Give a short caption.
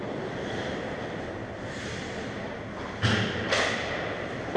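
Ice hockey rink noise heard from behind the net.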